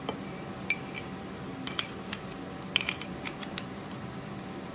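Light metallic clicks and clinks of small aluminium pocket hole jig parts, the drill guide block and an angle bracket, being handled and fitted together. A scattering of faint taps, the clearest about one, two and three seconds in.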